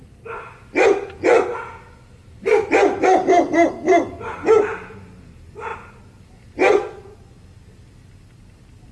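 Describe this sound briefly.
A dog barks in runs of several quick barks.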